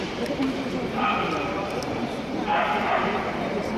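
A small dog yapping: one sharp yap a little over a second in, then two more in quick succession near three seconds, over a background of crowd chatter.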